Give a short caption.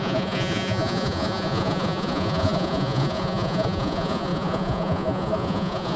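Helicopter in cruise flight heard from inside the passenger cabin: a loud, steady drone of rotor and turbine engine with a constant high whine.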